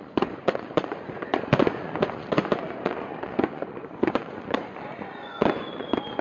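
Fireworks going off all around: a rapid, irregular string of sharp bangs and cracks from rockets and firecrackers. Near the end a high whistle starts, falling slowly in pitch.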